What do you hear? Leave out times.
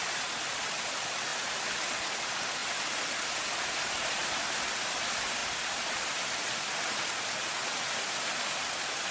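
Small mountain waterfall splashing steadily down granite rock into a pool, an even rushing hiss.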